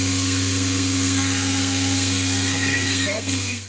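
COSMEC FOX 22 S CNC machining centre running with a steady low hum and hiss; a steady tone in it fades out about three and a half seconds in, and the sound cuts off abruptly just before the end.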